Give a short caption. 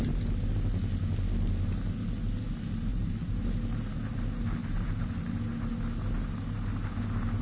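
Tow vehicle driving with an empty boat trailer in tow: a loud, steady low rumble of engine and road noise, with wind buffeting a microphone mounted outside the vehicle.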